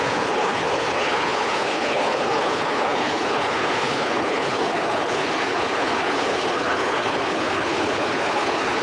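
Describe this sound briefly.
AV-8B Harrier jump jet hovering on its Rolls-Royce Pegasus vectored-thrust turbofan: a loud, steady jet roar with several steady whining tones running through it.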